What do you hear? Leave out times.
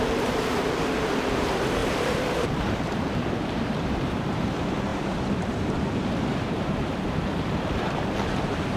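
Yamaha 175 hp outboard on a center-console boat running at speed, its engine tone slowly climbing over the hiss of the wake and wind.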